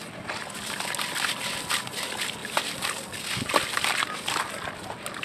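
Hands crumbling and swishing a lump of wet sandy clay in a basin of water: soft gritty crunching and water swishing, with scattered sharp crackles.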